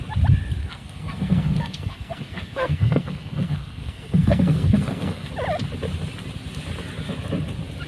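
Grey francolins foraging at close range: scattered short, soft squeaky chirps, a few rising in pitch, over light pecking and scratching clicks on dry ground, with low muffled rumbles now and then.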